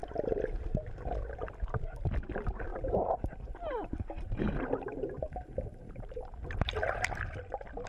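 Underwater sound recorded through a GoPro HERO3 Black's waterproof housing: continuous gurgling and sloshing of water, with scattered clicks and knocks and a few short gliding tones about three to four seconds in.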